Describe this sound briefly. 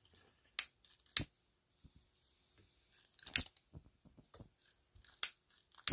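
About eight sharp clicks and taps, unevenly spaced, from gloved hands handling the battery lead, heat-shrink tubing and metal helping-hands clamp on the workbench.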